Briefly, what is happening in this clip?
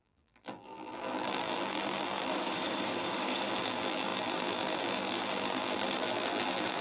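Scattered light clicks and taps of small pieces being handled.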